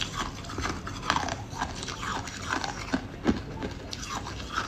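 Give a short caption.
Freezer frost being bitten and chewed.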